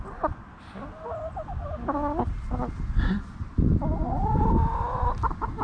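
Backyard hens clucking around a person with a bowl of treats: several short clucks, then a longer drawn-out call about four seconds in.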